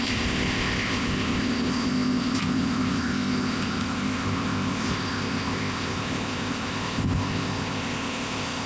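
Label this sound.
machine hum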